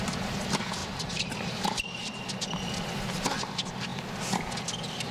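Tennis rally on a hard court: several sharp racket strikes on the ball, spaced unevenly about a second or so apart, over a steady crowd hum.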